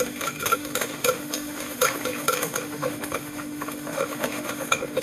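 Wire whisk stirring runny cake batter and flour in a glass bowl, knocking and scraping against the glass in a steady rhythm of about three strokes a second.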